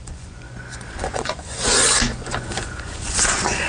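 A sliding paper trimmer's cutting head is drawn along its rail, slicing a thin strip off a sheet of printed paper. It makes one short swish about two seconds in that ends in a sharp click.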